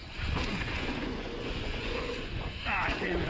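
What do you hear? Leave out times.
Mountain bike riding a dirt singletrack: a steady rush of tyres over dirt and roots, wind noise, and frequent knocks and rattles from the bike over bumps.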